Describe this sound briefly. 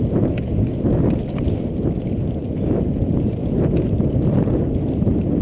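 Mountain bike riding over a rough dirt track: a steady low rumble of tyres on the ground with irregular rattles and knocks as the bike jolts over bumps.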